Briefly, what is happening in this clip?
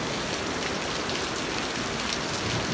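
Steady rain falling on wet concrete paving and grass: a dense, even hiss with the fine patter of drops splashing.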